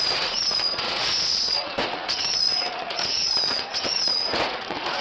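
Dense New Year's fireworks: many whistling rockets going up, their high whistles falling slightly in pitch at about two a second, over steady crackling and scattered bangs.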